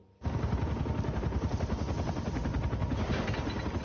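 Tracks of a tracked remote-controlled robot clattering over rubble in fast, dense rattles over a low rumble. The sound starts abruptly about half a second in.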